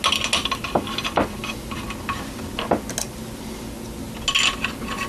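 Irregular light metallic clicks and clinks, with a small flurry near the end: aluminum bait-mold plates and pins being handled and fitted together on a workbench.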